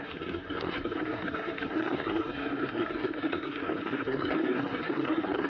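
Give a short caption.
Mountain bike rolling along a snowy dirt trail, heard from a bike- or rider-mounted camera.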